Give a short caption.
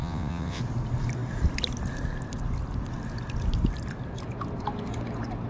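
River water running and lapping, with a steady low rumble and a few small clicks and knocks.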